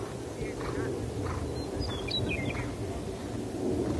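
Steady low outdoor rumble, with a short bird call gliding down in pitch about two seconds in.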